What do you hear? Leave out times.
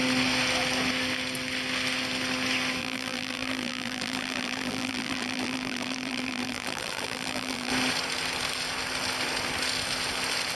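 Suction hose of a vacuum truck drawing gravel off a flat roof: a steady rush of air through the wide hose with a constant low hum, and gravel rattling as it is sucked in.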